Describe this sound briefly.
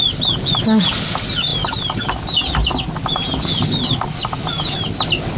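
Chicks peeping steadily: many short, high, rapid cheeps overlapping. Beneath them, light crackles and rustles of fresh leafy greens being handled.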